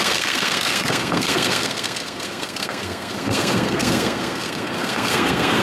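Heavy wind-driven rain pelting the vehicle's windshield and roof from inside the cabin, with many sharp taps and gusts that ease about halfway through and build again near the end, as a tornado passes close by.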